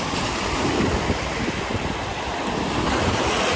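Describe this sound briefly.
Sea surf washing onto a pebbly beach, with wind rumbling on the microphone.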